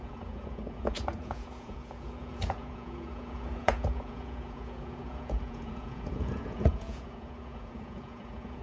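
Handling noise: a few scattered light clicks and knocks, about five in all, over a steady low hum.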